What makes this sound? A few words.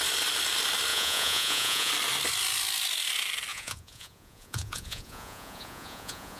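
power tool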